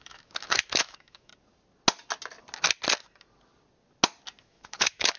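Airsoft pistol firing BBs through a chronograph: sharp cracks about every two seconds, each followed by a quick run of smaller clicks.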